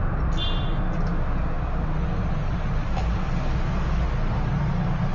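Steady low background rumble with a few faint clicks scattered through it, and a brief high chirp about half a second in.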